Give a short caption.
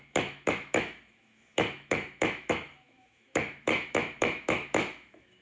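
Rubber mallet striking an electric scooter's tire as it is driven down over the hub-motor rim.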